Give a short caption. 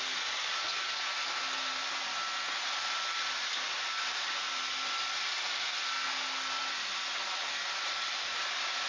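iRobot Roomba robot vacuum running: a steady whirring hiss from its vacuum motor and brushes, with a thin high whine over it.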